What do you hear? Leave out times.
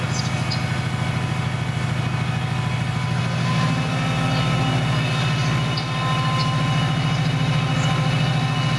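Class 68 diesel-electric locomotive's Caterpillar V16 diesel engine running as it hauls its passenger train slowly through the station.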